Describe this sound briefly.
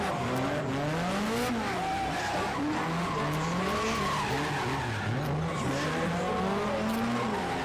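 A car engine revving up and falling back again and again, with tyres squealing and skidding as the car is spun in circles and slid sideways.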